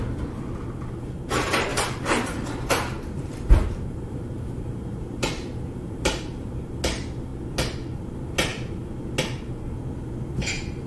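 A metal kitchen utensil chopping against a wooden cutting board: a quick cluster of knocks, then single knocks about every three-quarters of a second, and one more near the end.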